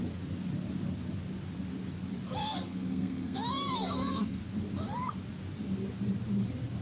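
Young kitten mewing three times: a short high mew, then a longer one that rises and falls in pitch, then a brief rising one.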